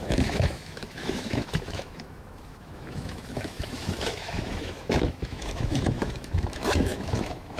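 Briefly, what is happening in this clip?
Gloved hands rummaging through a dumpster of packaged goods: irregular rustling, crinkling and clattering of cardboard boxes and plastic containers being shifted, with a few sharper knocks.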